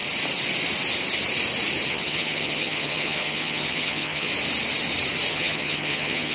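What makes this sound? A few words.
cicada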